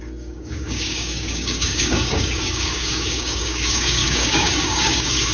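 Water running from a tap into a sink, a steady rushing that starts about half a second in and is shut off abruptly near the end.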